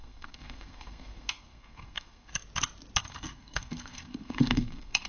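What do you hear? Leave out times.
Utility-knife blade cutting and shaving an old, dry bar of vintage soap: crisp crunching and crackling in repeated strokes, each a cluster of sharp clicks, with short pauses between.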